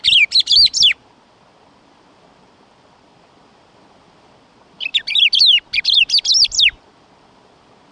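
Black-throated saltator (bico-de-pimenta) singing: three short phrases of quick, slurred, descending whistled notes. The first phrase comes near the start, and the other two follow back to back past the middle.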